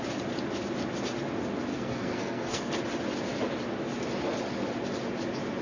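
Steady kitchen background hum with soft rubbing and patting as gloved hands work balls of dough on a floured stainless-steel counter.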